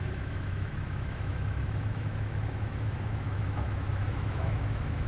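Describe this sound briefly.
Diesel engine of a Case N Series backhoe loader running steadily at work.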